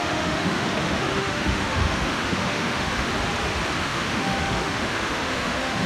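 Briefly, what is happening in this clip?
Water pouring in thin sheets down a tall indoor waterfall wall into the pool below, a steady, even rush with no breaks.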